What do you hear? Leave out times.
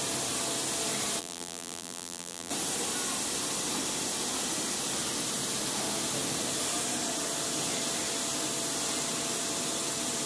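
Steady hissing machinery noise on an injection moulding shop floor, with faint steady tones underneath.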